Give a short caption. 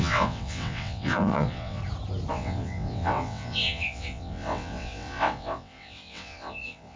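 Stone mano rubbed back and forth on a stone metate, grinding chipotle chiles into salsa.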